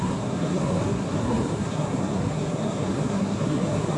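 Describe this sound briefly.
Evektor Eurostar ultralight's piston engine and propeller droning steadily in flight, heard from inside the cockpit, holding one even pitch throughout.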